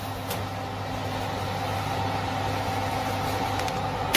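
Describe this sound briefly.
Electric oven running with a steady hum, its fan or motor giving a few fixed tones.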